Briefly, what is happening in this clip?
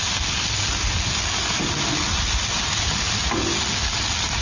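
Sausage links, ground breakfast sausage and bacon sizzling on a Blackstone 28-inch steel flat-top griddle, a steady hiss, with a few sharp clicks of metal tongs on the griddle as the bacon is lifted off.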